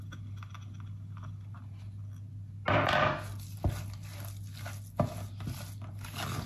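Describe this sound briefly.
Wooden spatula stirring a thick, sticky fish paste with tapioca starch in a bowl: soft scraping and squelching, broken by irregular knocks of the spatula against the bowl.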